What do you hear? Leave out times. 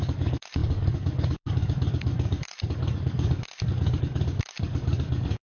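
Motorcycle engines running, heard across several short clips spliced one after another, each splice a brief break in the sound.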